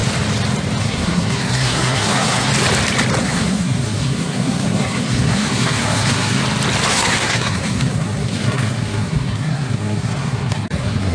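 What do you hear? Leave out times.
Fishing trawler's inboard diesel engine running steadily as the boat passes close by: a low, even hum.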